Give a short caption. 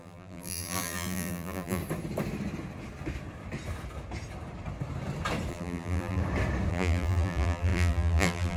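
Freight cars rolling past close by.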